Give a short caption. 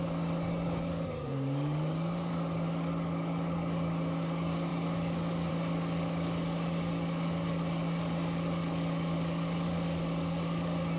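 Diesel engine of a heavy earthmoving machine running steadily under load.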